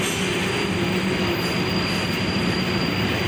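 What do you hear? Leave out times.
Manifest freight train's tank cars and autorack cars rolling past on a tight curve.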